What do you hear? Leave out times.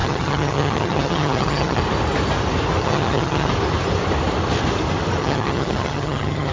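Passenger coaches of an Indian Railways express train rolling across a concrete canal bridge, a steady rail noise with a low hum.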